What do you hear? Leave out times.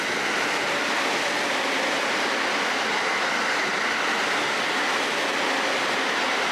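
JR East E001 series Train Suite Shiki-shima cruise train passing through a station at speed without stopping.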